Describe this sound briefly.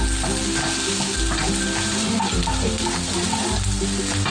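Sliced onions sizzling as they fry in butter in a stainless steel pan, with a wooden spatula tapping and scraping against the pan as they are stirred.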